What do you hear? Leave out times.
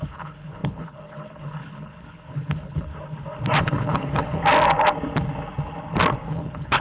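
Rush of wind and water around a Laser dinghy sailing fast in strong gusts.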